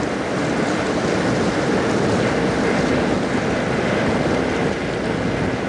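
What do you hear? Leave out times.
Steady rush of water from the passing bulk carrier CSL Welland, with water pouring from outlets in its hull side and wind on the microphone.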